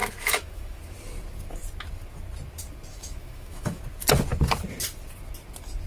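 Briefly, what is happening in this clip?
Thin metal pry tool and plastic opening pick scraping and clicking along the seam of a smartphone's glued back cover as it is worked loose, in short scratchy strokes and sharp clicks that come in clusters.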